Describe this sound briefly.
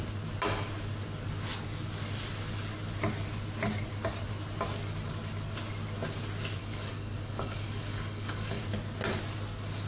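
String beans and chicken sizzling in a wok as a wooden spatula stirs and turns them, with sharp knocks of the spatula against the pan.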